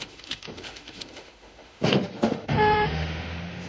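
Street traffic from a film soundtrack: a vehicle engine rumbling and a car horn sounding once, held for about a second, in the second half.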